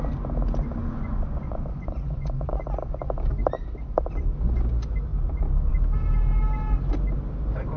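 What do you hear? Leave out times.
A car driving slowly, heard from inside the cabin: a low engine and road drone that swells and fades several times as the car speeds up and slows down.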